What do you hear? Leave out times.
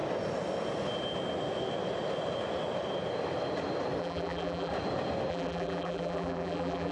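Norfolk Southern coal train of open hopper cars rolling across an overhead steel girder bridge.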